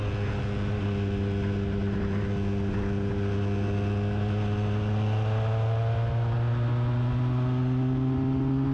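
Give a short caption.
Zongshen-built 400 cc engine of a Kawasaki Z1000 replica motorcycle under way.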